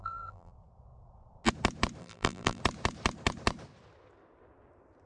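Shot-timer beep, then a budget AR-15 rifle fired rapidly in semi-auto, about ten shots in roughly two seconds, with echo trailing off after the last shot.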